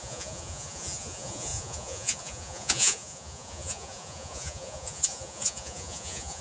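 Masking tape and masking paper being peeled off a painted truck fender: irregular sharp crackles and rips, the loudest a cluster about three seconds in.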